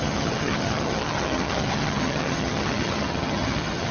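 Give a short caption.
Sea surf breaking and washing over shoreline rocks: a continuous loud rush that swells and eases as the waves come in.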